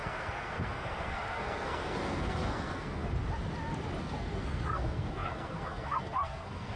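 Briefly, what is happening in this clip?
Surf washing onto the beach, with wind on the microphone.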